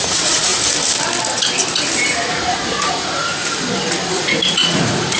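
Irregular light clicks and clinks from a black francolin moving about in its wire cage, with a scratchy rustle from about half a second to a second in.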